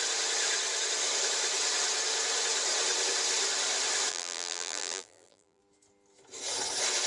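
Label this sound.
hole saw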